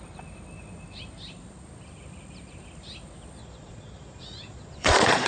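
A single 9mm pistol shot from a Sig P365 about four and a half seconds in, sharp and loud, ringing out briefly. Before it, faint bird chirps over a quiet outdoor background.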